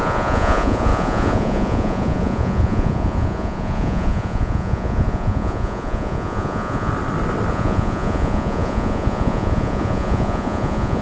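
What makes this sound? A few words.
motorcycle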